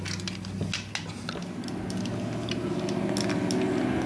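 Hard plastic parts of a Transformers Grappel action figure being handled and pressed together to peg them: scattered light plastic clicks and knocks, the sharpest about a second in, over a low steady hum.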